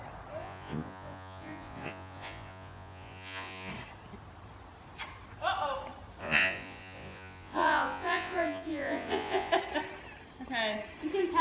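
Indistinct voices and laughter with no clear words, mostly in the second half; the first half is quiet apart from a few faint scattered knocks.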